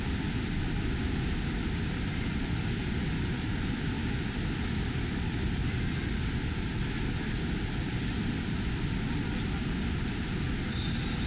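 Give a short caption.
Steady, loud rushing din of a large indoor waterpark hall, with water and air handling blending into one even roar and no distinct events.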